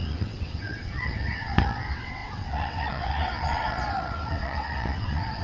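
Rooster crowing faintly, a drawn-out wavering crow starting about half a second in, over a faint steady insect chirr. A single sharp click sounds about one and a half seconds in.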